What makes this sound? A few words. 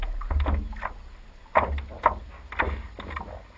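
paddle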